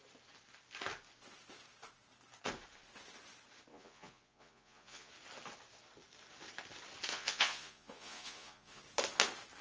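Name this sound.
bubble wrap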